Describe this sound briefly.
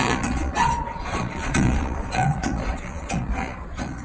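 Scattered light clicks and knocks as a child swings hand over hand along metal playground monkey bars.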